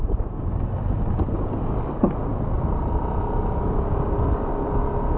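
Wind rushing over a helmet-mounted microphone while a Yamaha scooter rides slowly over a cracked, potholed road, with the scooter's engine and tyres running underneath. A faint steady hum comes in about halfway through.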